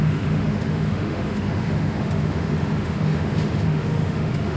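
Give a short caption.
Mida LI220 RFID label inspection and rewinding machine running: a steady low hum from its drive and web rollers, with a few faint ticks.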